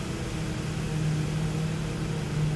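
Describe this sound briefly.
Steady engine drone from machinery at a concrete pour, one held tone that wavers slightly.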